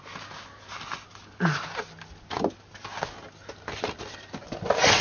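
Brown kraft paper rustling as it is handled and lifted, in several short rustles with a longer, louder one near the end.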